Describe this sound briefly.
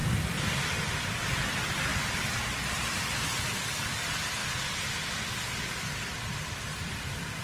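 Heavy rain falling steadily.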